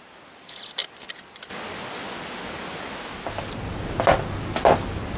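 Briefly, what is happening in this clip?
Hand tools being handled on a wooden stool: scattered clicks and knocks.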